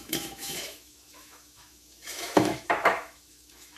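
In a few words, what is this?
kitchen utensils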